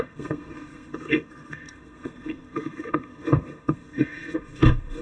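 Light scraping and small clicks of a vintage Mitchell 300 spinning reel and its side-cover screws being handled and worked by hand, with one sharper metallic click near the end.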